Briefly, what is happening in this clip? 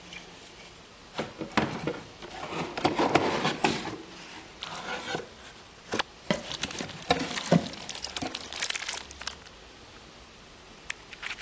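Clear plastic packaging bags crinkling and rustling as small parts are handled, in irregular bursts with a few sharp clicks.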